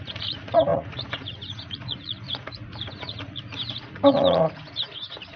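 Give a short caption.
A brood of young chicks peeping continuously, with rapid, overlapping high cheeps. Five louder, lower-pitched calls stand out.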